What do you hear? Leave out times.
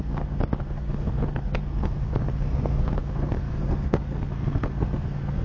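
Motorcycle engine running at a steady cruise on the highway, a constant low drone, buried under loud, gusting wind buffeting on the microphone.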